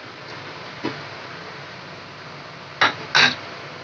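A plate knocking twice on a hard surface near the end, two sharp clacks about a third of a second apart, after a fainter knock about a second in.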